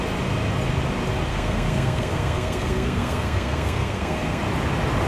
Heemraadsplein, Rotterdam, Netherlands - Walk over Nieuwe Binnenweg
Walk over Nieuwe Binnenweg from s Gravendijkwal to Heemraadsplein. It is possible to listen to some of the regular activities taking place in this important street of the city.